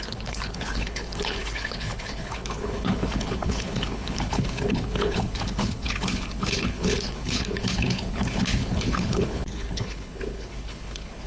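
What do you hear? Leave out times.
Clear glitter slime with small plastic charms in it being squeezed and kneaded by hand.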